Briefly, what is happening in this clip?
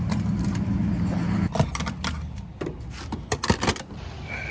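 Gas station fuel pump humming steadily while fuel is dispensed.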